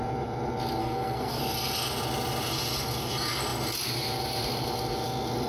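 Drill press running steadily while its bit is fed down through an iPhone 5s from the back, through the metal back cover and the screen, with a rough grinding scrape in the middle and one sharp snap about three and a half seconds in.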